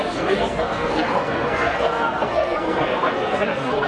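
Spectators chattering: many overlapping voices talking at once, steady throughout, with no single voice standing out.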